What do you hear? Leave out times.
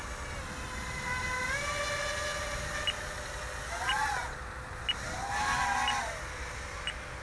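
A small homebuilt quadcopter's motors and propellers whining in flight. The pitch steps and swoops up and down as the throttle changes.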